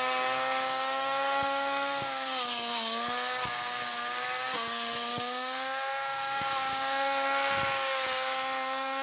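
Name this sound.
angle grinder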